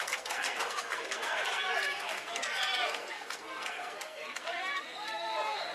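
Distant shouting of players and onlookers on a lacrosse field during play, many voices calling out in short bursts, with scattered sharp clacks.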